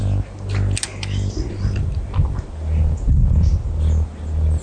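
Fixed-spool spinning reel being worked during a cast and retrieve: a sharp click about a second in, then lighter clicking, over a steady low rumble on the microphone.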